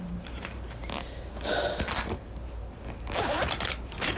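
Zipper on a fabric makeup pouch being pulled, in two short rasps: one about two seconds in and one near the end, with a few small clicks of handling.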